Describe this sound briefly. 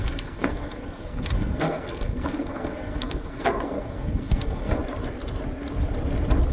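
Wind buffeting the microphone while riding a mountain bike along a dirt trail, with frequent clicks and rattles from the bike jolting over bumps.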